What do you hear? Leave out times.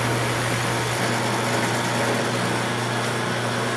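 Scattered knocks and clicks of metal handling and vise work.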